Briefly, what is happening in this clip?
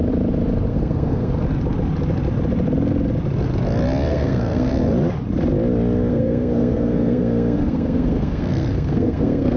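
KTM 300 XC-W Six Days two-stroke dirt bike engine revving up and down with the throttle as it is ridden over rough trail, with clatter and knocks from the bike as it runs over the bumps.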